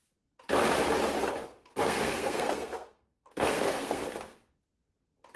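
Ninja blender pulsed four times, each pulse about a second long with short gaps between, crushing dry pecan shortbread cookies into crumbs with a loud crunching; the fourth pulse starts near the end.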